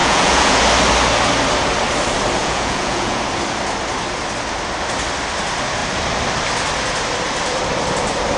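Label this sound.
road traffic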